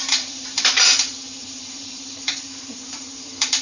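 A metal spoon clinks against a metal kadhai: a few sharp clinks, the loudest about a second in and a quick pair near the end. Fenugreek seeds roasting in the hot mustard oil sizzle faintly underneath.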